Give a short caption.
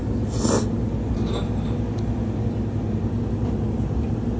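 Thin ramen noodles being slurped in about a dozen short bursts, in two runs, over a steady low machine hum. A brief low-pitched sound.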